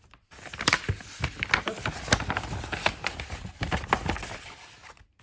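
Paper envelope rustling and crinkling as hands open it and slide out the card inside: a quick string of sharp crackles starting about half a second in and dying away near the end.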